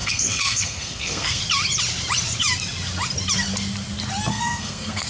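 A string of short, high-pitched animal squeaks and chirps, several a second, each sweeping quickly down or up in pitch.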